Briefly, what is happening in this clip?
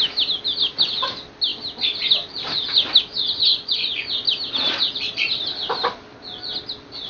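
Small birds chirping rapidly and without pause, many quick, high, falling chirps overlapping, with now and then a short, lower clucking call from the caged fowl beneath them.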